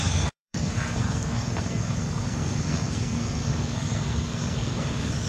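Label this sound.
background noise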